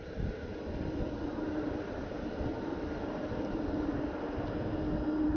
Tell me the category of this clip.
Sound effects > Vehicles